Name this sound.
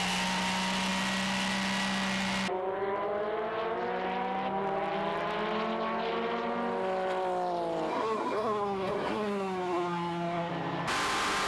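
race car engine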